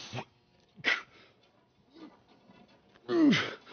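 A man's forceful exhales as he strains through reps of cable chest flies, then a loud grunt that falls in pitch near the end.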